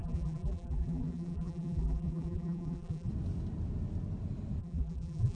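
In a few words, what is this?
car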